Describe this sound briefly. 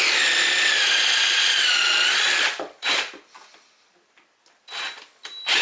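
Power drill with a 5/16-inch bit drilling out stripped screw holes in the edge of a wooden door, ready for dowels.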